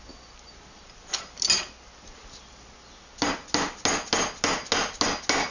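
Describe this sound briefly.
Hammer striking metal on a VW 020 transmission during seal work: a few scattered taps.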